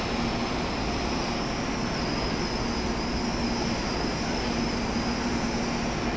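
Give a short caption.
Steady hum of Tokaido Shinkansen N700-series trains standing at the platform, with one low drone held throughout.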